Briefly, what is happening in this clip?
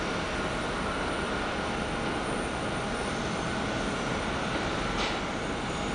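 Airport ground equipment working during cargo unloading from an airliner.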